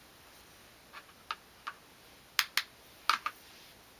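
A run of about seven short, sharp, light clicks at uneven intervals, starting about a second in, the loudest grouped in the second half, over a faint steady hiss.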